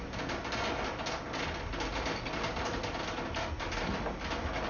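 Felt-tip marker scratching across paper in a run of quick, irregular strokes.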